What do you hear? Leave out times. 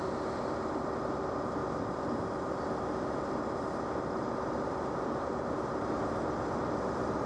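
Steady drone of a diesel train's engine.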